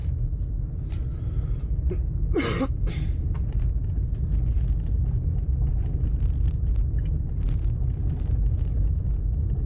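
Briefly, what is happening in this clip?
A vehicle driving on a corrugated gravel road: a steady low rumble of tyres on gravel.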